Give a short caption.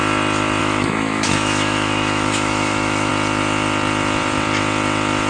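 Pressure washer running steadily, its engine and pump holding one unchanging pitch.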